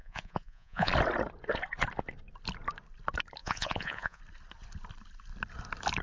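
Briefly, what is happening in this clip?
Underwater sound picked up by a diver's action camera: water gurgling and sloshing around the housing, with many irregular knocks and clicks as the diver swims over the reef.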